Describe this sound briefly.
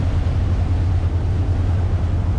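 A 40-foot trawler's diesel engine running steadily underway: a constant low drone.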